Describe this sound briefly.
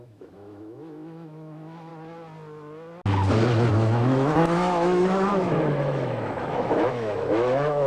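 MG Metro 6R4 rally car's 3.0-litre V6 at full throttle, its pitch rising through the gears and falling on the lift-offs and shifts.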